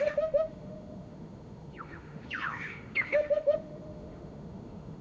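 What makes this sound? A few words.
hoopoe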